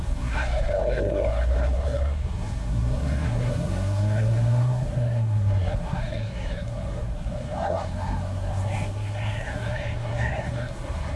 Yaba Bus Park - Yaba Bus Park (LagosSounscape)